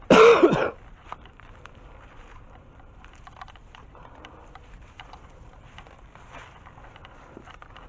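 Footsteps crunching and rustling through dry leaves and brush, with many small scattered snaps. About half a second in comes one short loud burst, the loudest sound.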